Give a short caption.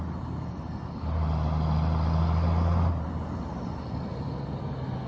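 Radio-controlled 1:10 scale model tractor driving and pulling a disc harrow through soil: a low motor hum that comes and goes in several stretches over a steady noisy haze.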